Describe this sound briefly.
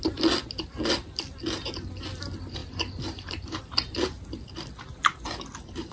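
Close-miked chewing and biting: a person crunching raw cucumber with chili paste.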